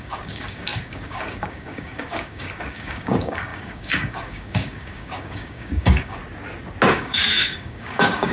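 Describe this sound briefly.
A metal spoon scraping and clinking against a glass baking dish and a plate while serving food.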